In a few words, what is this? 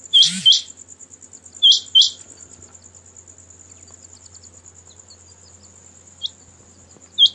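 quail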